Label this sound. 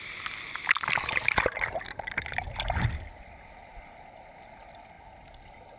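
waterfall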